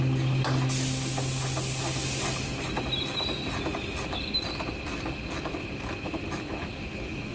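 Hand tools clicking and rattling on metal parts: irregular light ticks throughout as fasteners are worked loose, a sharper click just under half a second in, and a short hiss lasting about a second and a half.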